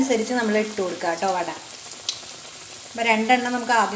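Green-gram parippu vada patties deep-frying in hot oil in a steel wok, with a steady sizzle. A woman's voice talks over the frying at the start and again near the end, leaving the sizzle heard alone in the middle.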